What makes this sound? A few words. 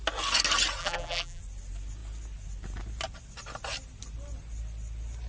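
spoon in pot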